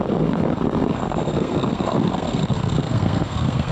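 Onboard audio of a Falcon 9 second stage in flight: its Merlin Vacuum engine burning, heard as a steady rough rumble with dense crackling.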